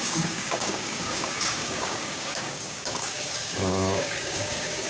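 Green plastic spatula stirring chicken, carrots and potatoes in a simmering coconut-milk curry in a metal wok: soft scrapes and light taps on the pan over a faint bubbling hiss. A short low hum of a voice about four seconds in.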